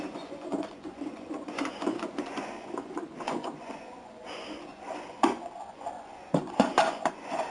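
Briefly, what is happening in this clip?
Hard plastic parts of a toy garbage truck clicking and rattling as they are handled.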